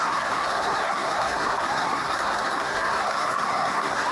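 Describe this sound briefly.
Small creek water spilling steadily through a narrow rock chute into a shallow pool, an even splashing rush of running water that neither swells nor breaks off.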